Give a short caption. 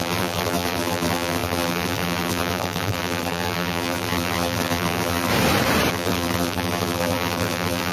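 Floodwater of a swollen, muddy river rushing by in a steady, even noise of churning water.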